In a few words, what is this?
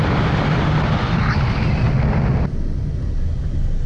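car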